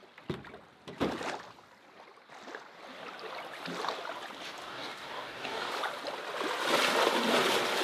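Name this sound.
water splashing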